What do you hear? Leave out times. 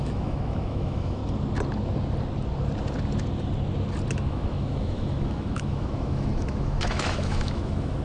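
Steady low drone on open water, with short clicks and rattles of hook and tackle as a small black sea bass is unhooked in the kayak.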